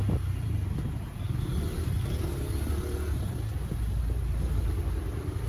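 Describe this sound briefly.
Wind buffeting the microphone of a moving motorcycle, with engine and road noise underneath, steady and loud.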